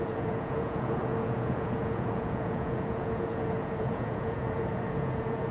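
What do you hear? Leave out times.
Steady noise of a train at a railway platform.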